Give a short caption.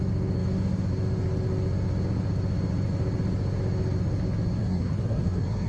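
Diesel-electric locomotive engine running steadily: a constant low drone that holds the same pitch throughout, with a thin steady whine above it.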